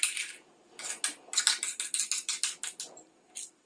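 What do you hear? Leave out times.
Wire whisk and spoon scraping and clicking against enamel bowls in several short, quick bursts, as whipped egg whites are spooned in and folded into the yolk batter.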